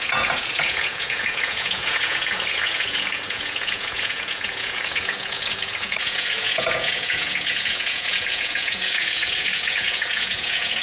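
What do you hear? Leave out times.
Paneer pakoras deep-frying in hot oil in a steel karahi, a steady sizzle and crackle.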